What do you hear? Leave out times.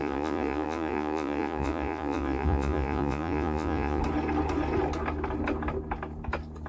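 Old Lister diesel engine being turned over with the decompressor lifted: a steady mechanical whirr with a run of sharp ticks. It is being motored to prime the freshly cleaned injector until it starts to click.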